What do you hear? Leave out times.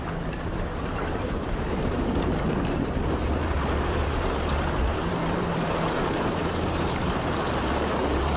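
Chevrolet Niva engine pulling under load through a deep flooded puddle on a forest track, over a steady rushing and splashing of water against the body.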